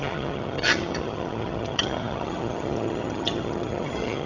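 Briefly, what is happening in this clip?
Eating sounds: a person chewing.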